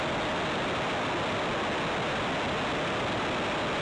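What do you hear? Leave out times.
Radio-controlled Tiger Moth model biplane in flight, its motor and the rushing air picked up by a camera mounted on the plane. The noise is loud and steady.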